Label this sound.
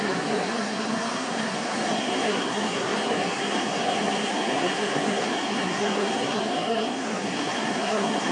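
leaf blower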